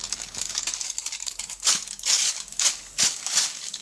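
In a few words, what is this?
plastic bag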